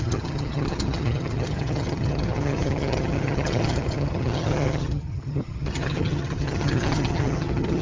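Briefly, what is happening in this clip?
Wind rushing over the camera microphone as a downhill mountain bike runs fast over a dry dirt and gravel trail, with tyre crunch and the bike rattling over the bumps.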